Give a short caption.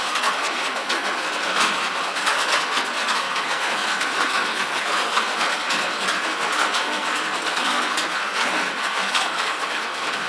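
Steady rain: an even hiss with many fine drop ticks pattering throughout.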